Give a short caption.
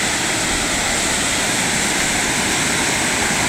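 Waterfall pouring down a rock face: a steady rush of falling water that grows gradually louder as the spray and plunge come closer.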